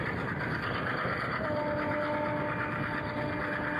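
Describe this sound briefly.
Horn of an Alco WDM-3A diesel locomotive sounded in several blasts.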